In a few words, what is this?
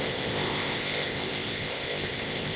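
overhead crane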